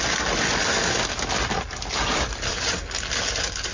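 Plastic packaging bag crinkling and rustling in irregular bursts as it is opened and handled.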